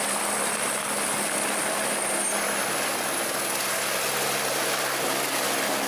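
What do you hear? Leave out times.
Eurocopter AS350 B3e Écureuil single-turbine helicopter taking off.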